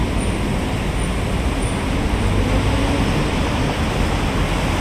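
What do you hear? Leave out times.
Steady outdoor ambient noise, an even wash with a low rumble and no distinct events.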